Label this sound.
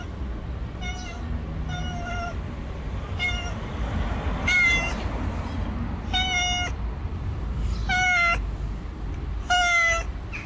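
cat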